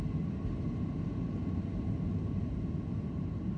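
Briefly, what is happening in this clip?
Boeing 737-800's CFM56-7B turbofan engines at takeoff thrust, heard from the cabin over the wing: a deep steady rumble with a thin steady whine above it, through the takeoff roll and lift-off into the climb.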